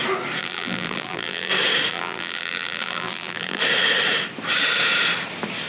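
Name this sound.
breathing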